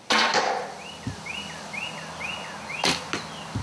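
Two traditional bow shots, each a sharp snap of the string on release followed a quarter-second or so later by the arrow striking the target; the second shot, about three seconds in, is the loudest. Between them a bird chirps the same short note five times.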